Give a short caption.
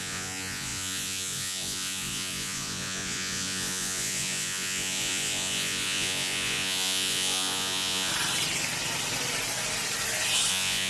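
Open-air market ambience: a steady low engine hum under scattered voices.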